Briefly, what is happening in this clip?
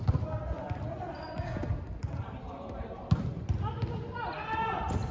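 Volleyball being struck again and again in a rally, with sharp thuds of the ball on hands and the sprung wooden floor, amid players calling out to each other in a large gym hall.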